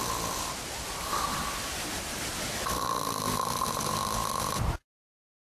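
A man snoring with a whistling tone on the breaths, in three stretches. The sound cuts off suddenly near the end.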